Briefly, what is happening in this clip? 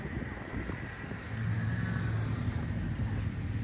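Motor traffic on a city street, engines running as a steady low rumble.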